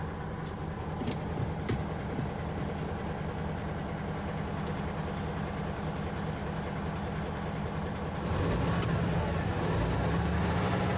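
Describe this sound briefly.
Hino Profia truck's diesel engine idling, heard from inside the cab.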